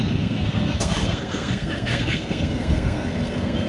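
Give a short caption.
Steady low rumble of an engine running nearby, with a few short clicks.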